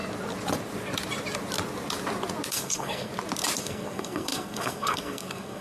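Irregular plastic clicks and knocks from hands handling and working apart the plastic housing of an ILIFE H70 Max cordless stick vacuum.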